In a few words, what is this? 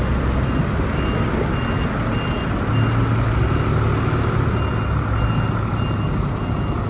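reversing alarm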